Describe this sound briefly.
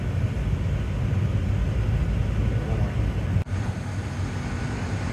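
Steady low roar of a glassblowing studio's fans and furnace burners.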